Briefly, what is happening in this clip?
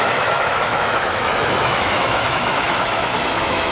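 Electric freight train of covered goods wagons passing by, the wheels running steadily on the rails.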